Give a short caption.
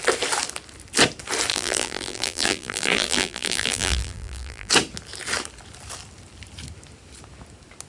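Hands kneading, pressing and stretching glossy slime, giving a rapid run of sharp, sticky clicks and crackling pops.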